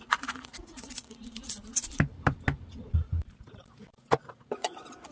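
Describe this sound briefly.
Food-preparation handling sounds: irregular sharp clicks and taps of a blade and fingers against a wooden cutting board as a green cucumber chili pepper is split open and seeded.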